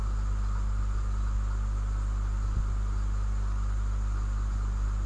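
Steady electrical mains hum with hiss from a computer recording microphone, with a faint high whine above it; one soft click about halfway through.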